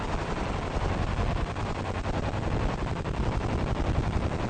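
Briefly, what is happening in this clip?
50 W JPT fiber laser engraver ablating a metal dog tag, a steady rapid crackling buzz as the beam repeatedly passes over the tag, over the steady noise of a fume-extraction fan.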